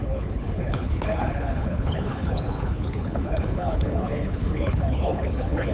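Dodgeballs thudding on the hard court and off players in a handful of sharp impacts, the loudest about five seconds in, with players calling out in between.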